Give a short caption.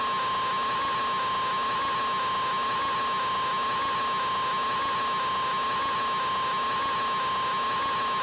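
A man's scream of 'aaaa', artificially stretched into one unbroken tone that holds the same pitch and loudness with no pause for breath.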